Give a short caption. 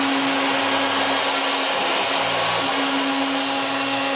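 CNC router spindle running steadily at high speed while its bit routes letters into a Spanish cedar board, a continuous whine with the cutting noise of the wood. The sound eases slightly a couple of times as the cut changes.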